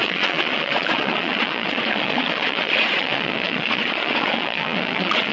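Water trickling and splashing around a kayak as it is paddled, with scattered small drips and ticks from the paddle blade and water surface.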